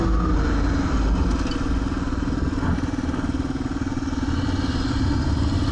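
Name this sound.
motorcycle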